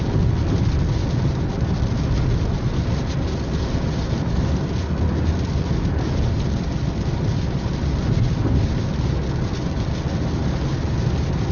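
Steady low rumble of a car driving on a rain-wet highway, heard from inside the cabin, with a couple of brief swells.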